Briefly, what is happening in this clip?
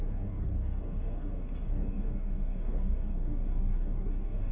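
Semi truck's diesel engine idling steadily, heard from inside the cab.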